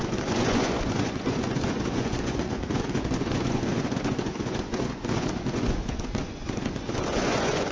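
A dense barrage of aerial fireworks: rapid, overlapping bangs and crackling that merge into a continuous roar, swelling again near the end.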